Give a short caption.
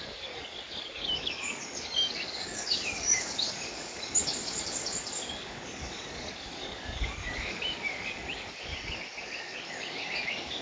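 Small songbirds singing: several overlapping chirps, trills and quick note series over a faint background hiss.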